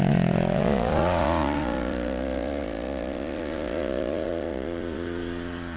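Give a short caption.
Polaris RZR side-by-side launching from a rally stage start.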